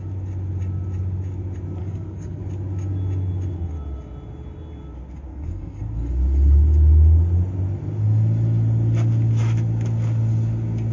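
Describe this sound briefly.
Diesel engine of a Caterpillar 950G wheel loader running, its speed stepping up and down several times, with scattered metallic clicks and clanks.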